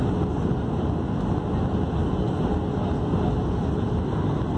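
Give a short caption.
Airbus A319 cabin noise during descent: a steady rush of airflow and engine drone.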